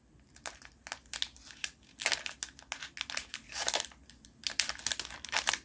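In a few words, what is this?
plastic bag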